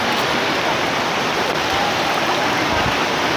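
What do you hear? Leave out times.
River water rushing over rocks in a steady, even rush.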